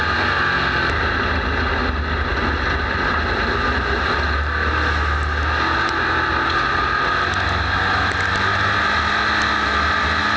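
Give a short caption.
Street stock race car's engine running hard at race speed, heard from inside the car, its pitch rising and falling gently as the driver works the throttle through the turns. Loud and steady.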